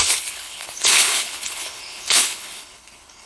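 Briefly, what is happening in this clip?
Machete slashing through undergrowth and dry bamboo leaves.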